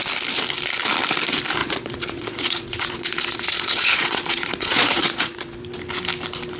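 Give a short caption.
Foil trading-card pack wrappers crinkling and tearing as packs are ripped open by hand, in repeated bursts with short pauses between them.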